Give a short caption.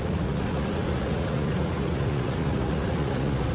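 Whale-watching boat's engine running steadily, a constant low drone with a steady hiss over it.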